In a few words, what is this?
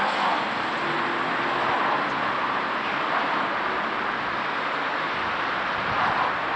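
traffic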